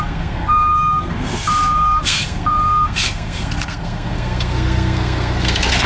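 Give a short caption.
Dump truck reversing into position.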